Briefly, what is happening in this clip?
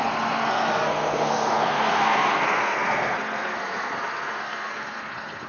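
A passing engine.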